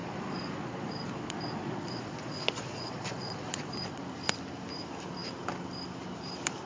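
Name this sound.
cricket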